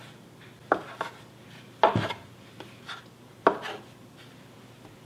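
Metal bench scraper chopping down through dough onto a bamboo cutting board: three sharp knocks, the second loudest, with a few lighter taps between.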